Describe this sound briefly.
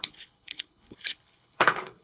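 Irregular sharp clicks and clinks of steel parts on a SAAB F35 gearbox input shaft being worked by hand.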